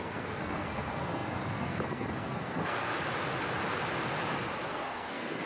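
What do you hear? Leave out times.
Jet engines of F/A-18 Super Hornet-family aircraft running loud on a carrier flight deck, heard in several short cuts.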